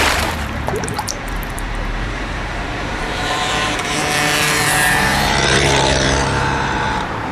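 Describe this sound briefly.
City street ambience of passing road traffic, a steady hiss and rumble.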